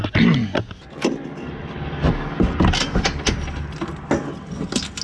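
Scattered clicks and knocks of a carburetor and its hoses being handled and fitted against an ATV's engine and frame, over a steady low hum.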